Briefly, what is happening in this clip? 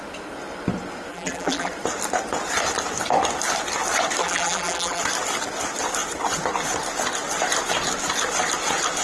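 A spoon stirring thick batter in a stainless steel bowl, scraping and clicking against the metal sides as ginger beer is mixed in to make the batter smooth.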